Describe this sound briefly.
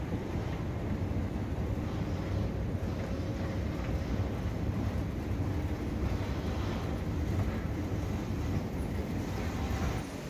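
Metro escalator running: a steady low rumble with faint clatter from the moving steps.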